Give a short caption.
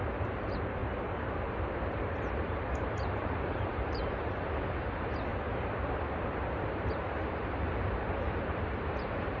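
Steady rushing noise of the Tsitsa Falls waterfall heard from across the gorge, with a few faint high chirps.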